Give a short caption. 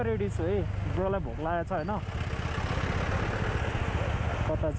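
Motorcycle engine running steadily at low speed through town traffic.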